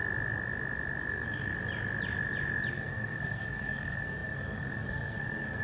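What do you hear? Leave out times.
Frogs calling.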